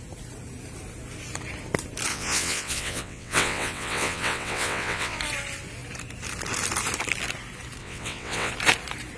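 Plastic packaging crinkling and rustling in irregular bursts, beginning about one and a half seconds in, with a few sharp clicks among them.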